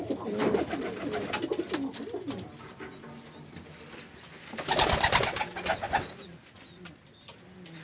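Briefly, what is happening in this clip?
Domestic pigeons cooing, a run of rising-and-falling coos repeated one after another. Several loud rustling noise bursts break in.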